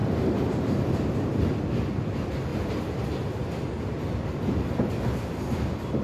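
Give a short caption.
Inside a New York City Subway R62 car running on elevated track: a steady rumble of wheels on rail.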